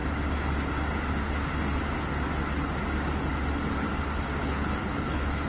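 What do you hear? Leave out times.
Keisei 3050-series electric train running at steady speed, heard from inside the driver's cab.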